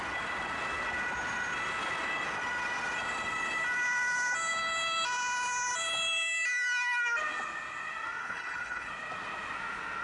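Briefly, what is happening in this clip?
German two-tone emergency siren (Martinshorn) on a fire brigade VW Amarok bomb-disposal vehicle, stepping back and forth between two pitches over dense city traffic noise.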